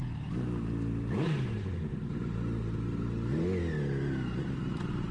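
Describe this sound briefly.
2018 Honda CBR1000RR's inline-four running through an SC-Project SC1-R aftermarket exhaust.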